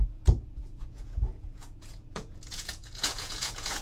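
A foil trading-card pack wrapper being torn open and crinkled by hand, a crackling rustle that starts a little past halfway through. Before it there are a few light taps and one thump from cards being handled.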